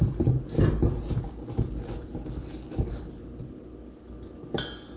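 Whisk mixing thick cake batter in a stainless steel bowl, knocking irregularly against the bowl, loudest about a second in; one sharp tap near the end.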